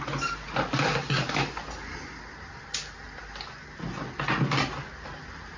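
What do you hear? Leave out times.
Long green peppers being pushed and packed by hand into a plastic pickling jar: a series of short rustles, squeaks and knocks of peppers and hands against the jar.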